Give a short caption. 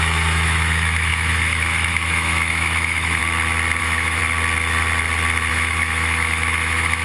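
Paramotor's two-stroke engine and propeller running steadily in flight, a constant drone with a rush of air over it.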